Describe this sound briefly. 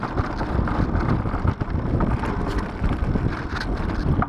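Mountain bike riding over a leaf-strewn dirt singletrack: steady rolling noise with frequent clicks and rattles over bumps, and wind on the camera microphone.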